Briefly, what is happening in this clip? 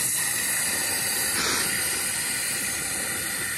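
A man blowing air by mouth into an inflatable inner tube to inflate it. There are two long, steady exhalations of rushing breath.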